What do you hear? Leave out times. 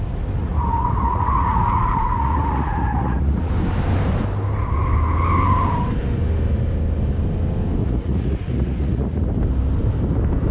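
Honda Civic RS Turbo (1.5-litre turbocharged engine) driven hard, with a steady rush of engine and road noise.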